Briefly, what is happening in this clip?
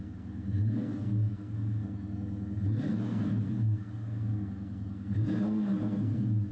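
2009 Dodge Challenger R/T's 5.7-litre Hemi V8 running through its exhaust, idling steadily and revved in short blips several times.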